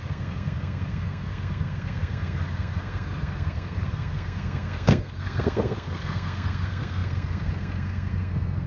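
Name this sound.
diesel engine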